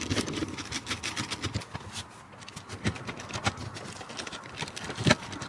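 Small irregular clicks and faint scraping as a bolt is turned by hand with a screwdriver through a plywood framing strip into a rivet nut in a van ceiling, with one sharper knock about five seconds in.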